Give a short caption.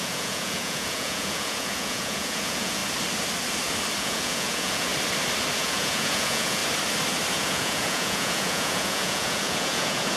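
Rushing water of a shallow, rocky mountain stream flowing over stones.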